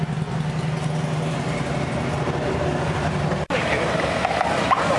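A steady low hum, then a sudden cut about three and a half seconds in to an outdoor crowd: people talking, with motorcycles running on the road and a few short knocks.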